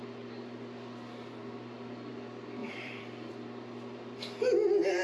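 A steady low electrical motor hum fills the small room. There is a short hiss about halfway through. About four and a half seconds in, a man gives a loud, drawn-out exclamation that falls in pitch, reacting with disgust to the stench of fart prank spray.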